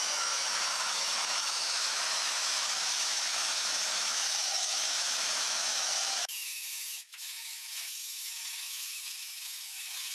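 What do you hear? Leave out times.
Cordless drill spinning a hole saw that cuts through the sheet-metal inner panel of a truck hood, with the teeth grinding against the metal.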